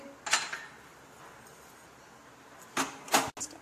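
A few brief handling knocks: one about half a second in and two close together about three seconds in, over a quiet background hiss.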